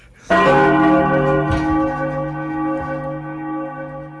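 A large church bell struck once, tolling midnight: a loud strike that rings on with a rich cluster of steady tones and fades slowly.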